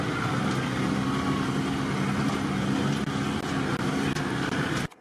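Off-road vehicle's engine running steadily under load as it drives along a rough forest dirt track, heard from inside the cab with road and drivetrain rumble. It cuts off suddenly about five seconds in, leaving a quiet hush.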